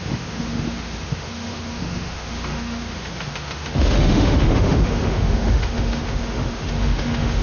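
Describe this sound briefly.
Heavy rain pouring steadily.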